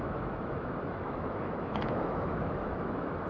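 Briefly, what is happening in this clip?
Rushing mountain-stream water, a steady dense noise.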